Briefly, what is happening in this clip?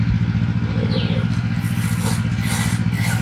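A steady low motor-like drone runs throughout, with a few short high falling chirps now and then.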